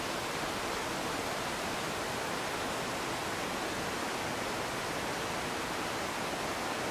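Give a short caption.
Steady rush of falling water from the Sendan-todoroki falls, a 70 m waterfall, and the cascades of its rocky stream, an unbroken even roar.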